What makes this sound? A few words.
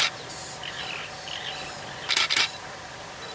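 camera shutter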